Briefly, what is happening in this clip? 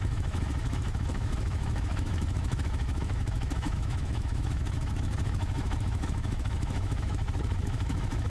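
A snorkelled mud ATV engine idles along with other ATVs and side-by-sides idling nearby.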